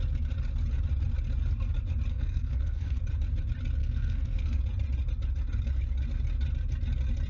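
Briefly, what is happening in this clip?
Motorboat under way at speed: a steady low engine drone mixed with rushing, churning water from the wake, heard from just above the water at the stern.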